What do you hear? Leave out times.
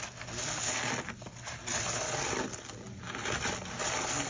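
Broken ceramic tile pieces being stirred and sifted by hand, clinking and rattling against each other in a dense, continuous clatter with a few brief pauses.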